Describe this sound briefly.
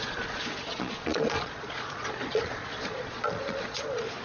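A few sharp knocks.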